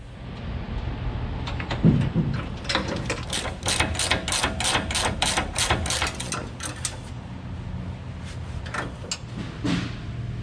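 Ratcheting wrench clicking on a bolt: a quick, even run of clicks, about five a second, lasting several seconds, over steady shop noise, with a knock about one and a half seconds in.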